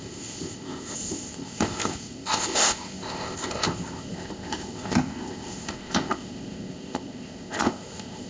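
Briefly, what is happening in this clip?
Light clicks and taps of hands threading the upper thread on a Juki HZL-009 sewing machine, its plastic parts and thread guides being handled.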